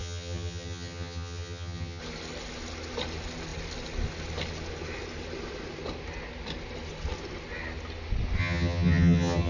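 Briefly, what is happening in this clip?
Water running from a wall tap into a metal cooking pot as it fills, with a steady low hum underneath.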